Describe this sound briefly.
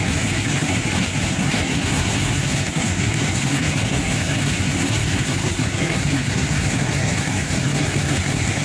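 Sawmill's engine running steadily at a constant speed, an even mechanical drone that holds the same pitch throughout.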